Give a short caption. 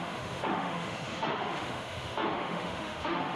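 Woodworking in a workshop.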